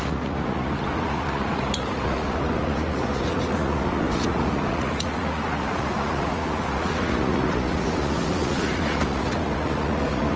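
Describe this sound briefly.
A steady machine hum made of several even, unchanging tones, with scattered scrapes and knocks over it.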